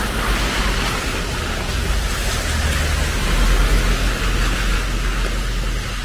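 A car drives slowly past close by on a wet street, its low engine rumble and tyre hiss swelling to loudest about three and a half seconds in and then easing off. A steady hiss of rain and wet pavement runs underneath.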